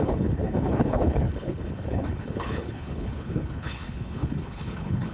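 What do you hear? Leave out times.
Demolition excavator working its hydraulic crusher jaws into a concrete structure: a continuous, irregular crunching and rumbling of breaking concrete and falling rubble over the machine's engine.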